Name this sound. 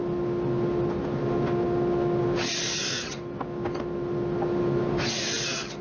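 router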